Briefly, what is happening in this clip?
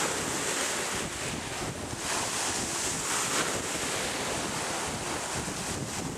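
Black Sea surf breaking and washing onto the shore in a steady wash, with wind noise on the microphone.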